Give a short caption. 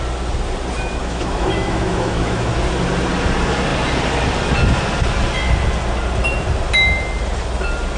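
Wind chimes ringing now and then, single clear notes at several different pitches sounding at irregular moments, over a steady low hum.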